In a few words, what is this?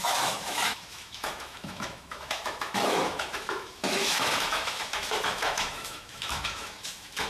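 hand tools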